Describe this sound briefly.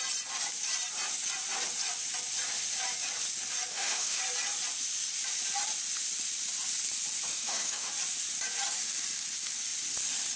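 Marinated chicken thighs sizzling and crackling on a hot grill, a steady hiss with scattered pops as fat and marinade drip onto the flames.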